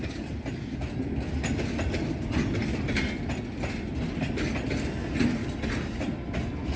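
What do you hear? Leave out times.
Freight train of loaded container flatcars rolling past: a steady rail rumble with frequent clicks and knocks of the wheels over the rail joints.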